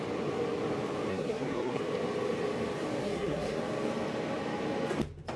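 DEVE hydraulic elevator running as the car descends: a steady mechanical hum with several held tones, dropping out sharply for a moment about four and a half seconds in.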